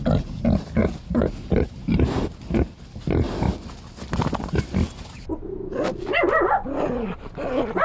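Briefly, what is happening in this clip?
Birds chirping over a few loud, low calls that fall in pitch.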